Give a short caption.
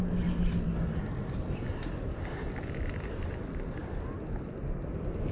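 Spinning reel being cranked to bring in a heavy fish, its gears whirring under load over steady wind and water noise.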